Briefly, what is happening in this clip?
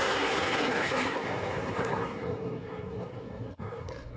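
Arrma Big Rock RC monster truck running hard on cracked asphalt: its electric motor and drivetrain whine over tyre noise.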